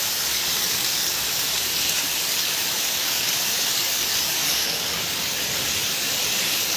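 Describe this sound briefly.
Heavy rain pouring steadily, splashing onto a concrete courtyard floor.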